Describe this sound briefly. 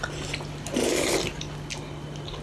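Close-up eating sounds of two people eating momo dumplings in soupy achar sauce with spoons: chewing, lip smacks and a few louder slurps, with the odd spoon click against a plate. A steady low hum runs underneath.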